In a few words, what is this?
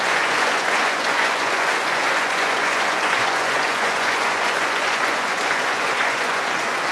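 audience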